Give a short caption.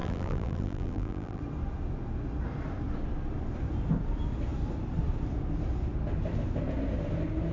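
Keikyu 800 series electric train running, heard from inside motor car DeHa 812-2. The field-chopper-controlled traction motors and gears whine, with several tones slowly rising in pitch as the train gathers speed. Under the whine are a steady rumble and the clack of the wheels over rail joints.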